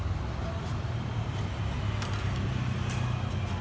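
Metal spatulas clicking and scraping on a rolled-ice-cream cold plate, several short sharp clicks, over a steady low rumble.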